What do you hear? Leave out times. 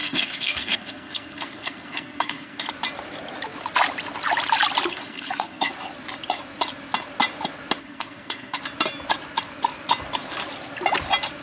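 Cleaver blade scraping the scales off a whole fish on a wooden chopping block.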